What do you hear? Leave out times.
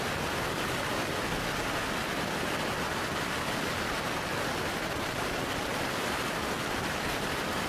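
Heavy rain falling, a steady, even hiss with no let-up.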